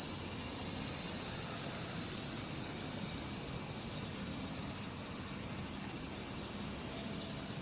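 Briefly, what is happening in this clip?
Insects chirring steadily: a continuous high-pitched buzz with a fine, fast, even pulse.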